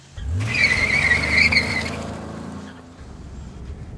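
Dodge Ram pickup truck pulling away hard: the engine revs up and the tyres squeal for about a second and a half, then the engine and road noise fade as it drives off.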